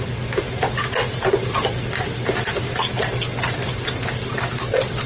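Someone chewing candy: faint, irregular small clicks and crunches, over a low steady hum.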